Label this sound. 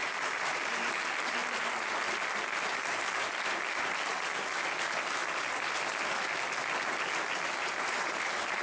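applause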